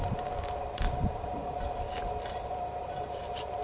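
A homemade welded metal prickle-lifter is levered into lawn turf and soil. It makes faint scraping and crunching, with a couple of soft knocks about a second in, over a steady low rumble and hum.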